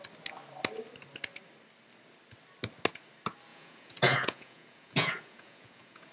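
Typing on a computer keyboard: scattered key clicks at an uneven pace. Two louder, short noisy bursts come about a second apart just past the middle.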